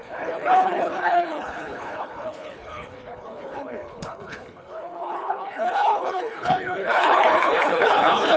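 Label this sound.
voices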